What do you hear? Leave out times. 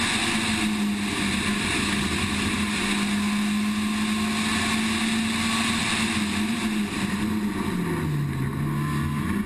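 Citroën Saxo VTS rally car's four-cylinder engine, heard onboard.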